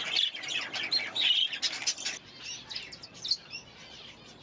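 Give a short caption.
Many caged parakeets chirping and calling over one another in a dense, constant chorus.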